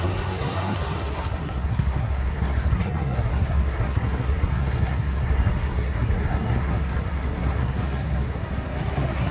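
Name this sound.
truck engine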